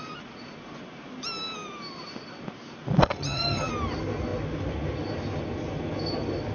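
Kitten meowing: four short, high-pitched mews, each falling in pitch, with a sharp knock about two and a half seconds in.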